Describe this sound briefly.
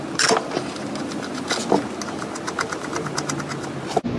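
Irregular small metallic clicks, clinks and taps of hand tools and parts as a throttle body is fitted and its sensor connectors are plugged in on an engine that is not running.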